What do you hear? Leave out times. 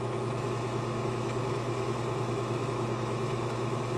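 Film projector running, a steady mechanical whir and hum that does not change.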